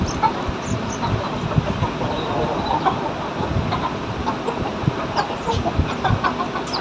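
A flock of domestic chickens clucking softly as they forage, with short calls scattered all through and frequent light knocks.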